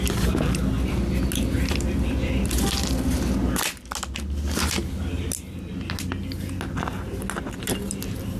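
Hands working apart an RC drift car's front suspension and C-hub: scattered small clicks and taps of plastic parts and metal screws, with one louder knock about three and a half seconds in.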